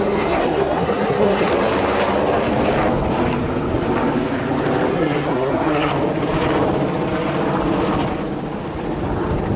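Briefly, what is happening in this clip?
A low-flying aircraft passing overhead.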